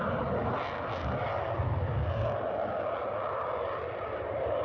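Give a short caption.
Military jet engine noise.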